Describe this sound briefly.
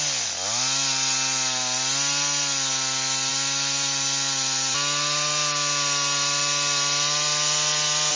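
Gas chainsaw ripping lengthwise through a white pine log in a chainsaw mill to cut a 2-inch board.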